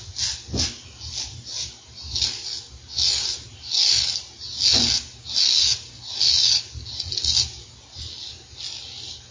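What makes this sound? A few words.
safety razor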